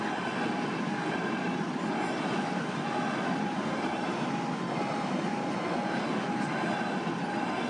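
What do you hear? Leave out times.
Freightliner container train passing close by.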